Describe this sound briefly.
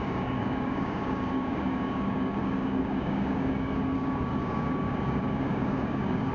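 Meitetsu 3100 series electric train running at speed, heard from inside the car: a steady rumble of wheels on rail with motor and inverter tones that drift slowly in pitch.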